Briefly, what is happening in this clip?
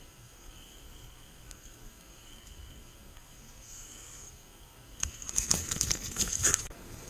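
Steady hiss from a trail camera's microphone, with four short bursts of rustling and crackling.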